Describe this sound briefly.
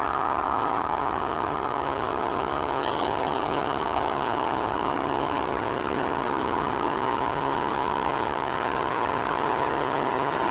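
A road vehicle passing by.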